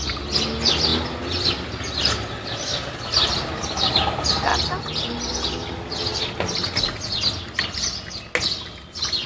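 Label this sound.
birds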